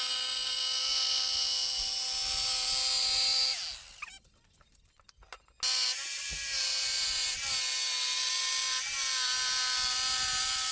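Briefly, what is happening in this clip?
Corded DeWalt jigsaw cutting a circular speaker hole in a plywood sheet: a steady motor whine over the harsh rasp of the blade. It stops and starts again several times.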